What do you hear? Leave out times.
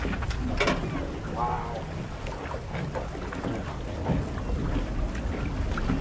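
Steady low outdoor rumble of moving water and air around a small aluminium boat, with a few light knocks and clicks of tackle on the hull.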